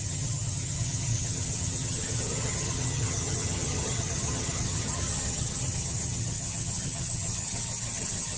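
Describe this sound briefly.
V8 engine running steadily through an exhaust full of holes, now firing on all eight cylinders after a broken pushrod was replaced, so it runs much better than before.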